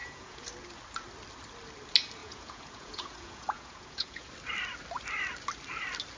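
Rainwater dripping from a gutter downpipe into a full water butt, single drops plinking onto the water surface at irregular intervals. About four and a half seconds in, a bird calls three times in quick succession.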